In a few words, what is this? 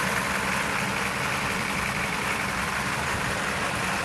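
tractor engine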